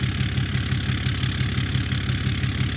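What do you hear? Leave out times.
Ram 2500's 6.7-litre Cummins inline-six turbodiesel idling through a 4-inch turbo-back exhaust at the tailpipe, a steady, evenly pulsing low exhaust note; the engine is still cold, a minute after a cold start.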